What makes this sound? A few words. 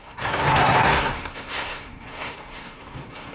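sewing machine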